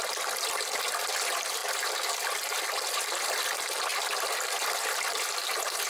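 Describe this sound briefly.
Water from a two-tier wooden barrel fountain falls in a steady stream from the spout and splashes into the pool in the lower barrel: an even, continuous splashing that does not change.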